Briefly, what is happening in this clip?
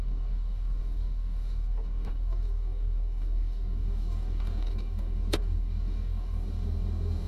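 A 2008 GMC Sierra 1500's V8 with aftermarket shorty headers and exhaust, idling steadily at about 600 rpm: a deep, even low pulse. A few sharp clicks and knocks sound over it.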